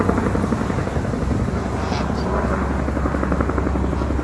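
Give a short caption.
Helicopter running steadily, a low rumble with rapid rotor chop.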